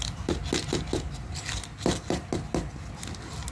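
Hollow plastic toy surprise eggs being tapped: two quick runs of four sharp taps, about five a second, the second run starting about a second after the first ends.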